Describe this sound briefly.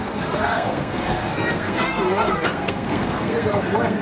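Narrow-gauge steam train running along, heard from an open-sided passenger coach: a continuous rumble and rattle of the cars on the track.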